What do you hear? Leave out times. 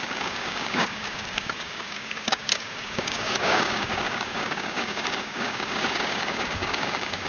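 Oxyacetylene torch flame hissing steadily as it heats small steel parts toward red heat before an oil quench for hot bluing.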